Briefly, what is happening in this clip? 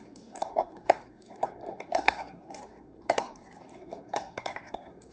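Slime being squished and pulled apart by hand on a foil-lined tray: a long irregular run of small sticky clicks and pops.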